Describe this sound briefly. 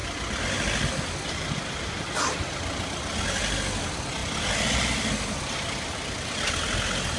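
A taxi driving slowly in city traffic: a steady engine and road rumble, with a few louder swells of passing traffic.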